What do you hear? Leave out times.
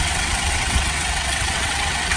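Mercedes-Benz Sprinter van's engine running steadily at idle or low speed, faint.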